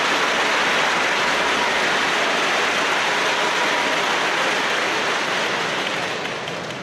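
Arena crowd applauding: dense, steady clapping that dies away over the last two seconds or so.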